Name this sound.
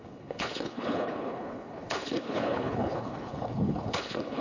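rifle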